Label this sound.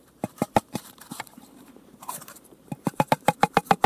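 mortar tube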